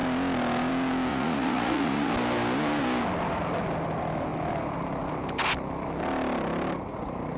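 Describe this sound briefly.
Dirt bike engine, a 2008 Yamaha YZ250F's 250 cc four-stroke single, racing, its pitch rising and falling with throttle and gear changes.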